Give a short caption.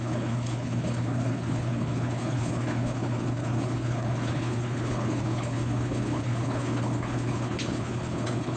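Garage door opener motor running steadily as it raises the door, a low hum with a few faint clicks, started by a remote button press.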